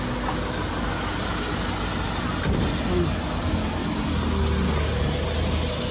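Motor vehicle engine running amid street traffic noise, with a single sharp knock a little over two seconds in.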